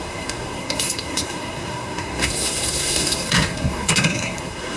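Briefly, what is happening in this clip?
Wooden chopsticks stirring and lifting spaghetti in a stainless steel frying pan and serving it onto a plate: soft scrapes, clinks and squishes of wood on metal, with a few short hisses.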